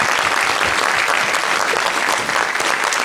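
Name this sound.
applause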